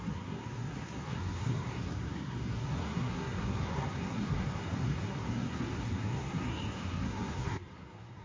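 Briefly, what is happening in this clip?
HVAC air handler's blower fan running with a steady rush of air and a low rumble.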